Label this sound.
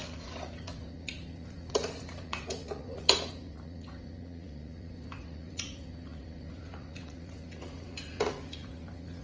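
dishes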